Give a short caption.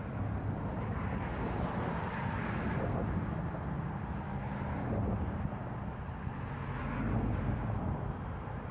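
Road traffic on a multi-lane boulevard: cars passing close by in a steady, rising and falling rush.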